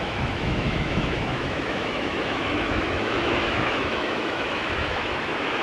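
Steady, even rushing outdoor ambient noise with no distinct events.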